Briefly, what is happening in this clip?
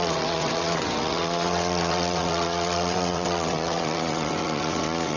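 Grass cutter's small engine running steadily, its pitch rising and falling a little as the throttle varies.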